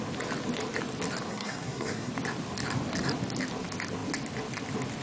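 Maine Coon cat chewing a mouse: many small, irregular clicks of biting, several a second.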